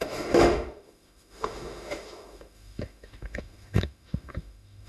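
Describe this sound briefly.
Handling noises from a switched-off AEG Öko Vampyr canister vacuum cleaner: its plastic body knocking, clicking and rustling as it is moved about and set on its wheels on carpet.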